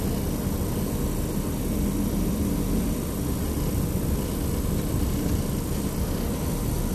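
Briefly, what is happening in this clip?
Steady low rumble of a car's engine and tyres heard from inside the cabin while driving.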